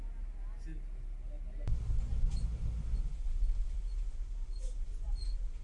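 Old bus running on the road, heard from inside the cabin as a steady low rumble of engine and road noise; a sharp knock about one and a half seconds in, after which the rumble grows louder.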